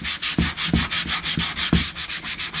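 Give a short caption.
Hand sanding with sandpaper on an old hammer drill's painted, rusty housing: quick, even back-and-forth rasping strokes with a few short breaks.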